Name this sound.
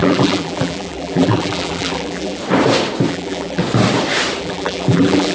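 dough handling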